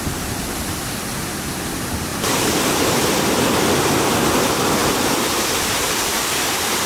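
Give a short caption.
Waterfall cascading down a rock face.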